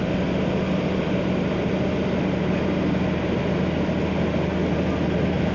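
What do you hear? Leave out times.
Dump truck's diesel engine running steadily while its tipper bed is raised to dump a load of earth, slightly louder as it goes.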